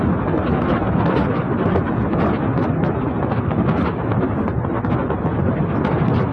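Wind buffeting the microphone of a phone held out of a moving car's window, mixed with road noise: a steady low rumble full of short crackles.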